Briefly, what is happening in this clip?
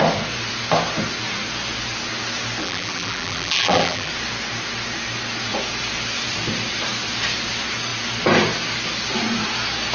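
Pieces of fish frying in butter in a pan: a faint steady sizzle, with five short knocks against the pan as pieces are laid in.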